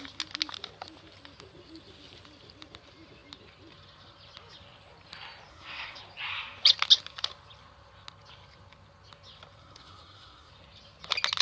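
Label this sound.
animal calls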